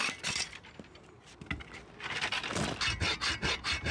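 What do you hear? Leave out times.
Bow saw with a coarse-toothed blade cutting through a dry branch in three bouts of quick back-and-forth rasping strokes, with pauses and a few light knocks between them.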